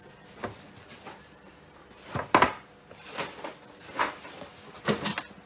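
A black cardboard gift box and its ribbon being handled: a series of short knocks and rustles, the loudest about two and a half seconds in.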